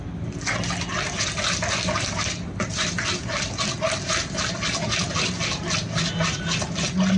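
A hand squishing and kneading ghee and vegetable shortening in a plastic mixing bowl, working the fats soft: wet squelching strokes at about four a second, starting about half a second in. A steady low hum swells louder near the end.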